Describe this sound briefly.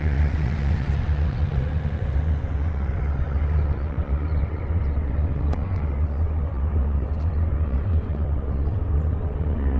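Steady low engine rumble.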